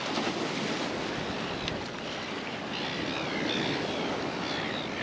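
Ocean surf washing around a wading angler, a steady rush of water, with wind buffeting the microphone.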